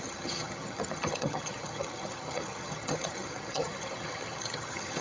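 Scattered small metallic clicks and taps from hands working the top pin out of a Saab convertible-top hydraulic cylinder's mount, about seven in all, with one sharper, louder click near the end.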